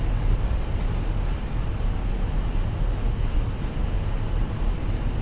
Recording of the HVAC inside a university office
Davidson County, Tennessee, United States